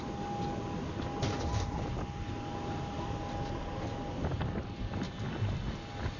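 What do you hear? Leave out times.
Steady rumble of a moving vehicle heard from inside.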